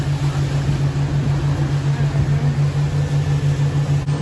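Tour boat's engine running under way: a loud, steady low drone that pulses about five times a second, under a rushing hiss of wind and water.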